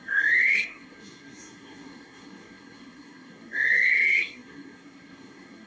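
Rose-ringed parakeet giving two rising whistles, each under a second long and about three seconds apart, with a low steady hum underneath.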